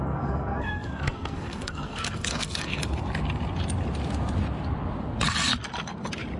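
Short clicks, rustles and scrapes of a tree climber's gear and conifer branches as he moves about in the tree, starting about half a second in, with a louder scraping rustle about five seconds in.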